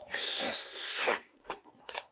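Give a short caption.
Close-miked eating sounds of a Korean meal of kimchi stew.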